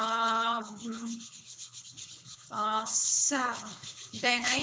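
A woman's drawn-out hesitation sounds, one long steady "uhh" and then two shorter ones, made while she searches for her next word. Faint scratchy rubbing noise underneath.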